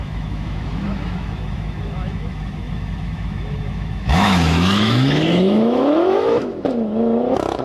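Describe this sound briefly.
BMW M5 F10's twin-turbo V8 with an Akrapovic exhaust idling at low rumble.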